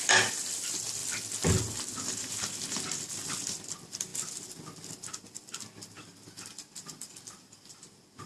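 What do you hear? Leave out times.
Kangkong (water spinach) boiling in a pot of water: a steady bubbling hiss, broken by several sharp knocks against the pot.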